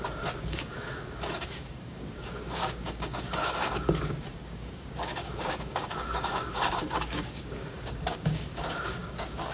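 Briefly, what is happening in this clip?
Felt-tip marker writing on a paper pad: faint, quick scratchy strokes in runs, with brief pauses between words.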